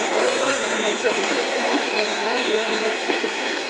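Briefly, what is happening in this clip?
JR West 115-series electric train at a platform. It gives a steady low hum.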